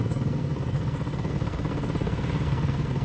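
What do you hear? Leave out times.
Honda CBR motorcycle engine running steadily under way, its pitch rising and falling a little with the throttle.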